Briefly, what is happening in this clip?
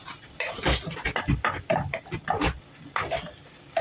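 Wooden spoon stirring diced onion frying in oil in a frying pan: irregular scrapes and knocks of the spoon against the pan over a light sizzle.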